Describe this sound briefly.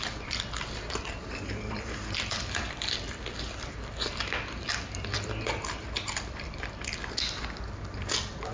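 Close-up eating of a battered fried turkey leg: chewing and biting, with many irregular sharp clicks and crunches as meat is pulled from the bone and eaten.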